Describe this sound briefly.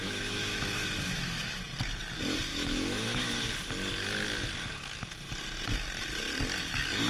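Dirt bike engine revving up and down as the bike is ridden along a rough trail, with occasional knocks.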